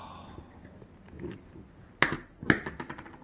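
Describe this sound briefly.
Small hard parts clicking and tapping as they are handled by hand.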